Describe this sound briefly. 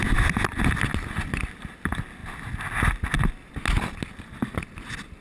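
Handling noise: irregular clicks, knocks and rustling close to the microphone as gear is handled.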